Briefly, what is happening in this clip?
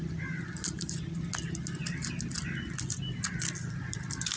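Crows cawing faintly, several separate calls, with scattered sharp clicks and a steady low rumble underneath.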